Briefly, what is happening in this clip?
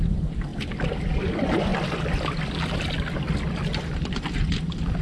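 Fishing boat's engine running with a steady low hum.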